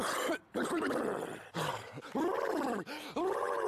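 A young man's voice making a loud series of about six wordless, drawn-out vocal sounds. The pitch of each one rises and falls, with short breaks between them.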